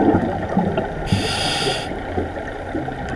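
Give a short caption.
Scuba diver breathing through a regulator underwater.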